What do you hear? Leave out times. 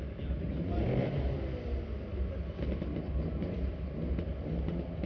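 Trials motorcycle engine running with a steady low rumble and blipped repeatedly, the revs rising and falling in short bursts as the bike climbs concrete obstacles.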